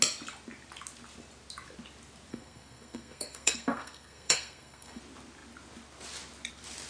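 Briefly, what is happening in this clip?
Forks and spoons clinking and scraping against plates, with a few sharp clinks.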